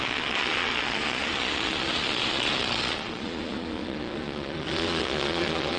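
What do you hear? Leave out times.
A wood chipper and the loader's engine running together, loud and steady, with a rushing, grinding noise over the engine hum.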